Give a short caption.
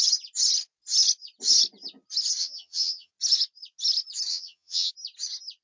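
Sparrow nestlings giving begging calls.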